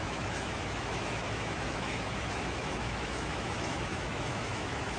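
Steady rain falling, an even hiss of drops on the ground.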